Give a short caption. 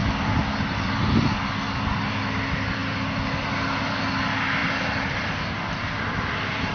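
An engine running steadily: a low, even hum under a rushing hiss.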